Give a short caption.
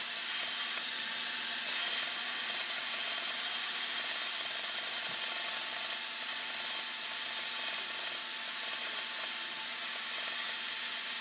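Handheld plasma cutter cutting a metal plate.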